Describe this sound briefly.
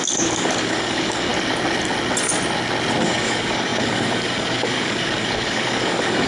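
Steady low hiss with a few light clicks and taps scattered through it.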